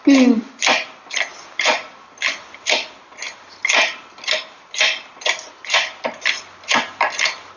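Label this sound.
clicking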